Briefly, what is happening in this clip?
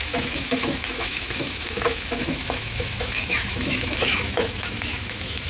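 Chopped red onion and garlic sizzling in oil in a nonstick frying pan as the garlic is browned, with a spatula stirring them and scraping and tapping the pan in many small clicks.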